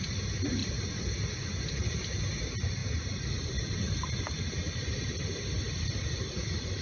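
Steady rushing hiss of a camp stove burner running under a cast iron skillet, with a few faint ticks as sesame oil is squeezed into the pan.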